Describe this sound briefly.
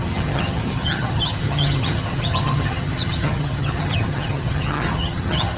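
A group of ducklings peeping over and over in short high notes as they feed, with scattered sharp taps.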